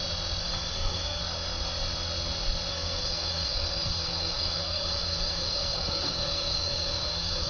Sound effects > Objects / House appliances
AERORadio-Blue Snowball Microphone, CU Helicopter, RC, Start, Hover, Stop Nicholas Judy TDC
An RC helicopter starting, hovering and stop.